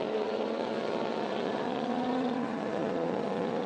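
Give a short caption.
Inside a Ferrari 458's cabin.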